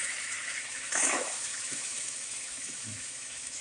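Ketchup squeezed from a squeeze bottle into a hot pan: a steady sizzling hiss that slowly fades, with a short louder sputtering squirt about a second in.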